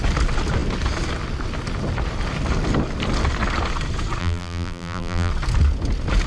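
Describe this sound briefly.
Commencal mountain bike riding fast down a rough trail: tyres rumbling over dirt and rock, with the bike clattering and rattling and wind buffeting the microphone.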